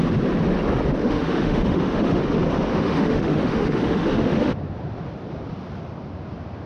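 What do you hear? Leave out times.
Sea surf surging and washing against a rocky shore, with wind buffeting the microphone.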